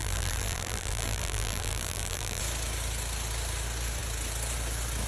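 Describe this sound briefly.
A vehicle engine running steadily with a low rumble, towing a plastic sled over snow, with a constant hiss over it.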